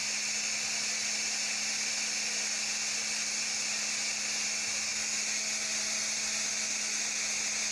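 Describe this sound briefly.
Electric motor running steadily, giving an unchanging hum with a strong hiss over it.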